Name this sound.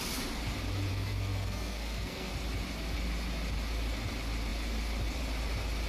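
car engine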